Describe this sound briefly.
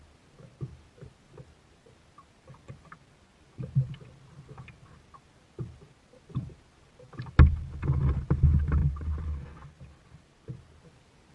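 Knocks, clicks and light water sounds from a plastic kayak on the water, with scattered small bumps against the hull.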